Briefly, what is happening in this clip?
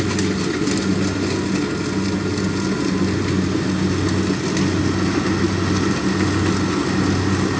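Kubota DC60 combine harvester's four-cylinder V2403 diesel running steadily under load as it cuts and threshes rice: a steady low drone that swells and eases slightly.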